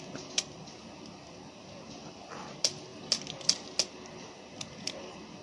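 Sharp, irregular clicks of a white zebra finch's beak pecking at seeds in a plastic feeding tray: a few near the start, then a cluster from about two and a half seconds in.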